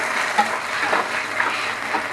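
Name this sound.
wok stirring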